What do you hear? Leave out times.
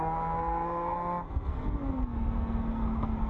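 Infiniti G37's 3.7-litre V6 through an Invidia Gemini stainless cat-back exhaust, heard close to the tailpipes while accelerating.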